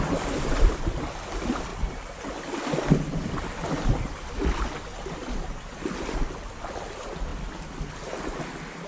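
Water sloshing and splashing in irregular surges as someone wades through a shallow stream, with wind rumbling on the microphone; the splashing eases off near the end.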